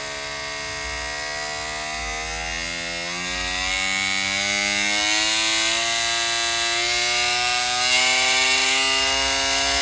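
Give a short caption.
DC motor from an old drill spinning neodymium magnets in a washing-machine drain-pump coil rigged as a generator. It whines with a pitch that rises steadily and grows louder as its supply voltage is turned up.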